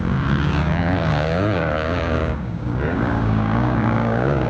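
Motocross bike engine at high revs, its pitch rising and falling as the throttle is worked. It dips briefly a little past halfway, then climbs again.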